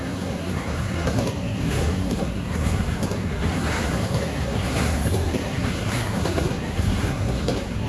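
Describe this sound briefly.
Freight train of intermodal well cars rolling steadily past, a continuous low rumble of steel wheels on rail with repeated clacking as the wheels cross rail joints.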